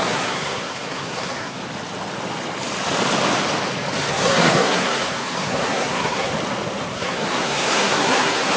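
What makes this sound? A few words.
ocean waves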